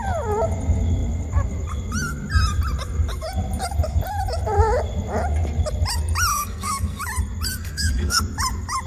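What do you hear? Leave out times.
Puppy screaming: a near-continuous run of short, high, wavering cries, over a steady low rumble.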